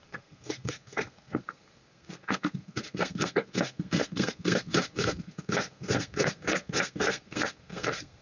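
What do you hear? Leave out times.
Chef's knife chopping an onion on a wooden cutting board.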